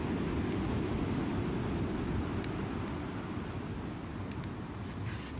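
Steady low rumble of ocean surf and wind on the microphone, easing a little, with a few faint crackles and pops from the burning wood fire.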